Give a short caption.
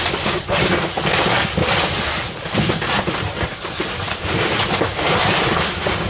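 Heavy fabric tent floor rustling and flapping in irregular bursts as it is pulled up and folded back by hand, with a few sharper knocks as the camp cot is shifted.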